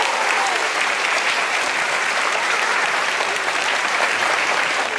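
Audience and children applauding steadily, with one voice calling out briefly at the start.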